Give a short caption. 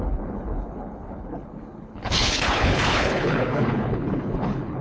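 Thunder rumbling low and steady.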